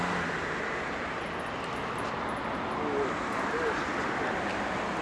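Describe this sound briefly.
Steady outdoor background noise, typical of distant road traffic.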